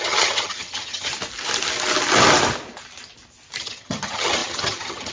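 Plastic packaging crinkling and rustling as a bag is opened and clear plastic-wrapped contents are pulled out. It comes in irregular bursts, loudest about halfway through, with a brief lull just after.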